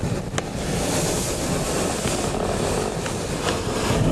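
Plastic display base of a model bus scraping across a tabletop as it is turned by hand: a steady rubbing noise, with a few light clicks near the start.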